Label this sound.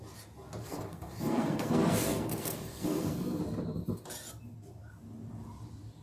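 boiling tea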